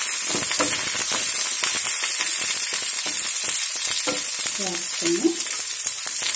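Pieces of capsicum, garlic and shallots sizzling in hot oil in a nonstick frying pan, with a spatula stirring them and scraping and tapping on the pan.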